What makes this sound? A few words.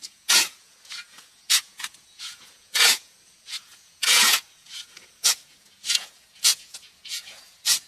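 scraping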